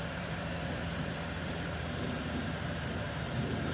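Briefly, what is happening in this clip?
The Mercedes OM642 3.0-litre V6 turbodiesel of a 2007 Dodge Sprinter van.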